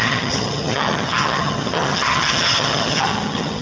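Table tennis rally: a ping-pong ball clicking off paddles and pinging on the table, about seven quick hits at an uneven pace.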